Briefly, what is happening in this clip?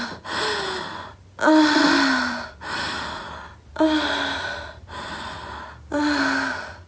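A person's voice gasping and breathing hard.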